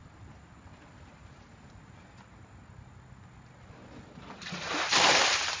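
Ice water dumped from a plastic storage tote over a person: about four and a half seconds in, a rush of water and ice cubes splashing onto him and the pavement builds to a loud splash that lasts about a second and a half.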